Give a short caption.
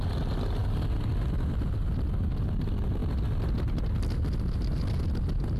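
Harley-Davidson V-twin motorcycle cruising at steady road speed: a deep, steady engine rumble mixed with wind rushing over the microphone.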